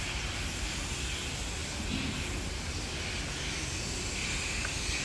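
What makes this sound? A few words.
ambient noise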